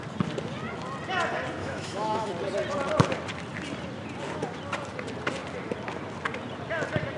New York, NY, USA - Volleyball match in Evergreen Park, Queens
Sounds from a volleyball match in Evergreen Park, Queens.
United States